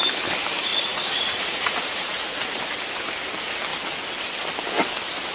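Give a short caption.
Light drizzle falling in forest.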